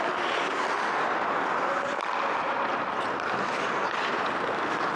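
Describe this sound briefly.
Ice hockey play up close: a steady scraping hiss of skates on the ice.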